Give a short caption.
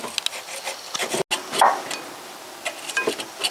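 Old silicone sealant being scraped off the water pump mounting face of a 1.2-litre engine with a pointed scraper: faint, irregular scratching and small clicks.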